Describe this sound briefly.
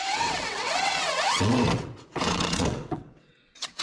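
Cordless drill with a spade bit boring into wood, in several runs.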